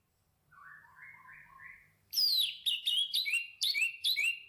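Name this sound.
thrush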